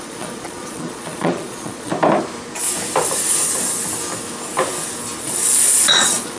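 About five light, scattered knocks, with a high hiss coming in about two and a half seconds in and fading near the end.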